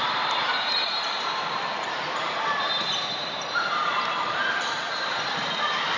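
Indoor volleyball rally on a hardwood court: sneakers squeaking on the floor and the ball being struck, with one sharp hit about three and a half seconds in. Players' and spectators' voices echo around the large gym.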